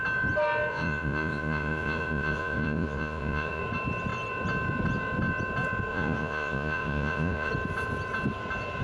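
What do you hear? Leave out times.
A diesel locomotive approaching with its engine running under load, while its horn sounds a long, steady chord through most of the stretch.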